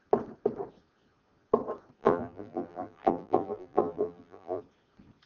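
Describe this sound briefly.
Stylus writing on an interactive display screen: a run of irregular sharp taps and short scratches as the letters of a word are written.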